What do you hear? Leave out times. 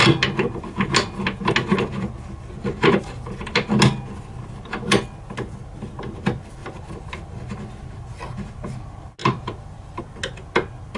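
Metal cam lever being turned by hand in a drill press's table-locking clamp: a run of sharp clicks and knocks as it is threaded in and repositioned.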